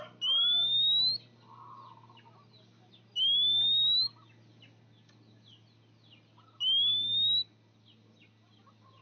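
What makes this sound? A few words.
magpie-robin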